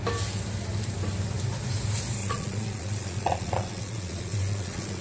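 Raw mutton mince hitting hot oil in a metal pot: a sizzle starts suddenly about a third of a second in and keeps going as the mince begins to fry. A few knocks of the wooden spoon against the pot come in the second half.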